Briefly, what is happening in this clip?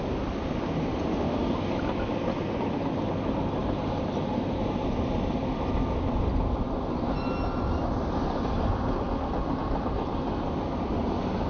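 Crawler bulldozer's diesel engine running hard with its steel tracks clanking as it pushes rock and gravel, a continuous heavy mechanical din.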